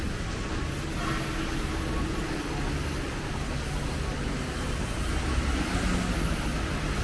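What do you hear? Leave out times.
City road traffic running past, a steady wash of engines and tyres.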